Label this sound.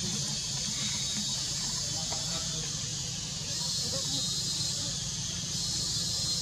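insects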